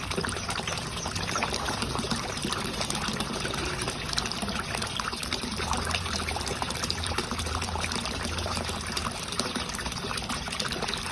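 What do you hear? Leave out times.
Water trickling and splashing steadily into a koi pond.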